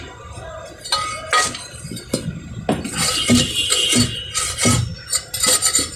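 Loose metal pieces handled by hand, clinking and knocking against each other in an irregular string of sharp clinks, some ringing briefly, the loudest about one and a half seconds in.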